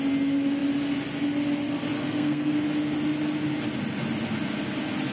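Ikarus-Ganz 280.94 trolleybus's Ganz electric traction drive whining while the bus runs: a steady tone that creeps up slightly in pitch, then fades out about three and a half seconds in, leaving the running noise of the bus.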